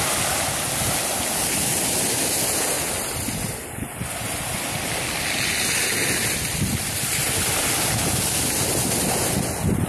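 Sea waves breaking and washing up a pebble beach, the surf swelling louder toward the end, with wind buffeting the microphone.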